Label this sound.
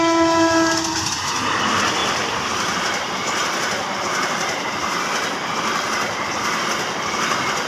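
train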